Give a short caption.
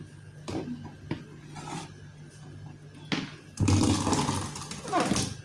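Blended pineapple pulp and juice poured from a plastic bucket into a metal pot.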